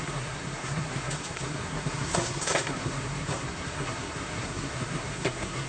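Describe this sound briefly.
Kitchen range hood exhaust fan humming steadily over a pot of chicken at a rolling boil.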